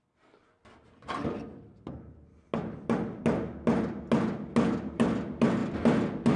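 Steel bar ramming a steel steering shaft, metal-on-metal blows, to drive it into the steering box joint. One blow about a second in, then a steady run of about ten blows, roughly two and a half a second, each ringing briefly. The 3/4-inch shaft is too tight a fit to go in.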